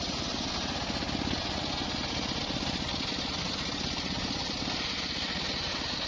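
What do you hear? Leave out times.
Engine-driven homemade circular saw bench running steadily while its large blade rips a teak log lengthwise, a constant motor sound under a high sawing hiss.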